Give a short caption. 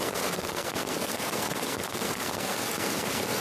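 Steady rain falling, a dense even patter.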